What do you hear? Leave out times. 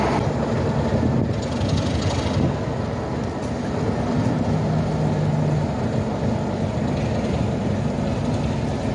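Class 33 diesel-electric locomotive's Sulzer eight-cylinder engine running steadily while it shunts slowly, hauling a steam locomotive along the yard.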